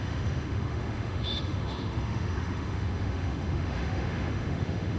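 Steady hum of distant city traffic, motorbikes and cars on wet streets, heard from high above, with two brief high horn toots about a second in.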